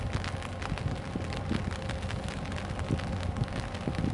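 Wind buffeting the microphone in a steady low rumble that swells in gusts, with many small scattered ticks and a faint steady hum underneath.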